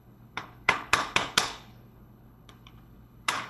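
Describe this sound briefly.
Hammer tapping a screwdriver against the front sprocket nut's lock washer to bend its folded-over tab back out before the nut is undone.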